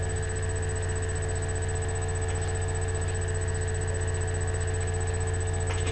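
Steady low electrical hum and hiss of the microphone's background, with a few faint steady tones. One faint click sounds near the end.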